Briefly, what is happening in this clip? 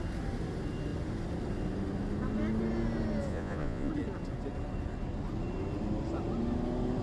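City street traffic: a steady low rumble of buses and cars.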